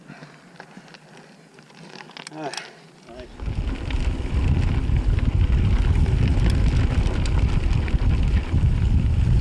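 Wind buffeting the camera microphone of a moving mountain bike, with the rumble of riding over a grassy trail: a loud low roar that starts suddenly about three seconds in, after a quieter stretch with a brief call from a rider.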